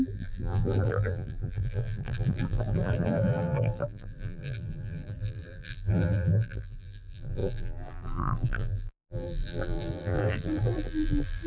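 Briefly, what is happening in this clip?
Muffled underwater sound from a camera on a diver's metal detector: a low rumble with scattered knocks and clicks as the detector and hands move over pebbly seabed.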